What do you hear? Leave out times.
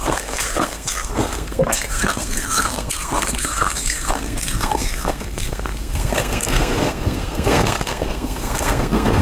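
Close-miked chewing of compacted shaved-ice chunks.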